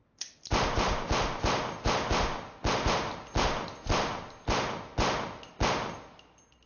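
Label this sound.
gunshot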